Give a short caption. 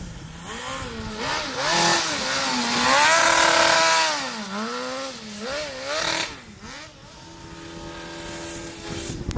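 Racing engine revving hard and easing off again and again, its pitch climbing and dropping through the gears.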